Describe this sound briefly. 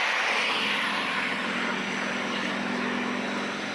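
Engine and propeller of a small aerobatic propeller plane, running at varying power through aerobatic manoeuvres.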